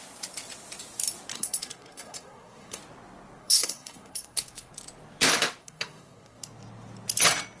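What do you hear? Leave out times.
Ratchet wrench clicking in quick runs and metal parts clinking against a Borg Warner T5 transmission case as its tail housing bolts are taken out.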